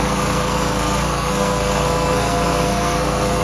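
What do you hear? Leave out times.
Pressure washer running steadily while its 15-inch surface cleaner is pushed over wooden deck boards. The spinning spray bar hisses under the housing over a constant motor-and-pump drone.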